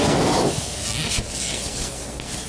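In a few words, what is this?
feathers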